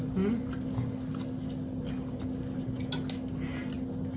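Close-miked chewing of a bologna-and-egg sandwich on toasted bread: soft wet squishing and scattered mouth clicks from two people eating.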